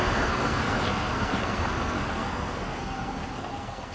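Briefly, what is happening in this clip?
A steady engine running.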